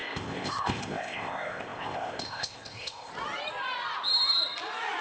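Basketball game in a gym: a ball bouncing on the hardwood and shouting voices from players and crowd, with a short referee's whistle blast about four seconds in.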